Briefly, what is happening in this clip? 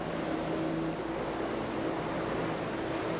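Outboard motor of a small center-console boat running steadily through choppy inlet water, its hum under the rush of breaking waves and wind on the microphone.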